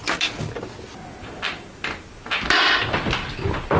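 Sharp electrical snap about two-thirds of the way in, followed by about half a second of crackling hiss, as a battery cable is connected to a Victron EasySolar inverter/charger with everything switched off. This is the spark of inrush current into the unit's capacitors. Light clicks and knocks of the cable and terminal being handled come before and after it.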